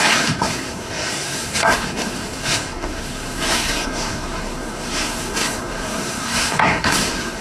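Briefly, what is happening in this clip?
Hands kneading a bulgur and flour dough in a perforated metal tray: a soft pressing and rustling, broken by a handful of sharp knocks against the metal tray.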